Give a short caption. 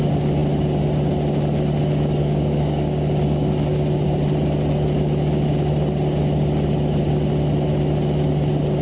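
Cessna 152's four-cylinder Lycoming O-235 engine and propeller running steadily at cruise power, heard loud inside the cockpit, with a constant low drone.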